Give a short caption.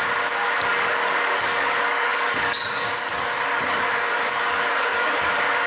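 Basketball being dribbled on a hardwood gym floor.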